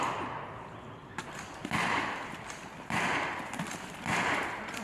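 Three rifle shots a little over a second apart, each a sharp crack followed by a long echo rolling through the woods.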